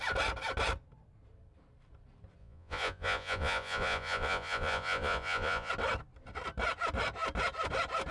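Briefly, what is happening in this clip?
Hand fretsaw cutting thin brass sheet along a paper template, in quick, even back-and-forth strokes.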